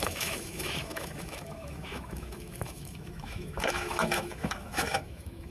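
Hands mixing and pressing wet flour bait in a steel plate: soft squishing and scraping with scattered small taps, and two louder sharp knocks close together about three and a half seconds in.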